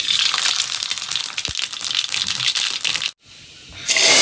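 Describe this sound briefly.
Cooking over a wood fire.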